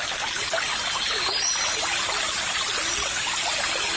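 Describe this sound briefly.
Steady trickling of running water, like a small stream.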